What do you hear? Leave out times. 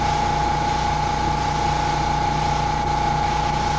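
Small air compressor for an airbrush running steadily, a constant motor hum with a steady whine.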